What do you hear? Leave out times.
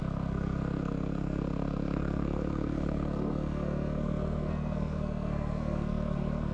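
A 250 cc single-cylinder dual-sport motorcycle engine running under way, its pitch shifting up and down a few times as the rider works the throttle and gears.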